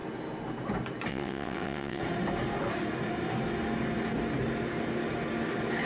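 Colour office photocopier starting a copy job and beginning to print: a steady mechanical hum with a few clicks and knocks, about a second in and again near the end.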